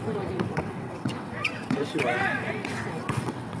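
A basketball dribbled on a hard outdoor court: about half a dozen sharp bounces at uneven spacing as the player moves with the ball.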